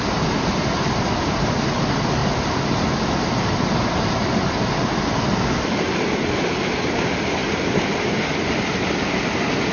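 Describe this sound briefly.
Rushing water of a mountain stream, a steady even rush.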